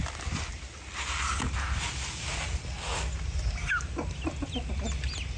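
Chickens clucking: short falling calls, a few about three and a half seconds in and a quick cluster near the end, over a low steady rumble.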